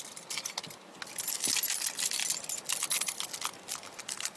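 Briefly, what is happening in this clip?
Small hard objects jingling and clicking in irregular bursts, high-pitched and uneven in loudness.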